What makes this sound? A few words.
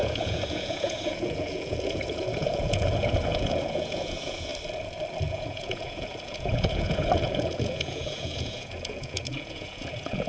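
underwater water noise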